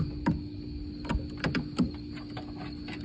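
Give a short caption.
Scattered small clicks and taps of a test light's probe tip and handle against the plastic fuse box and metal terminals.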